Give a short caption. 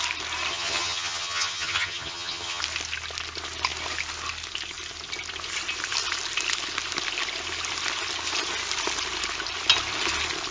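A wooden pestle pounding cumin seeds and black peppercorns in a wooden mortar, a run of steady strikes.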